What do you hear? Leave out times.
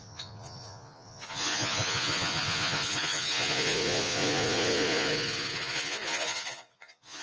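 Small gasoline engine, primed with fuel poured into the spark-plug hole, firing and running loudly.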